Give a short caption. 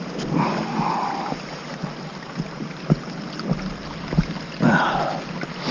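Footsteps on loose trail rock over a steady rushing noise.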